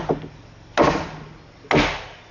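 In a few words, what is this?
wood chopping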